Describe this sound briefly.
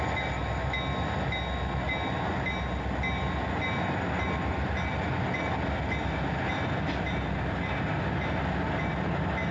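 CN diesel locomotives running past close by: a steady engine drone mixed with wheel and rail noise.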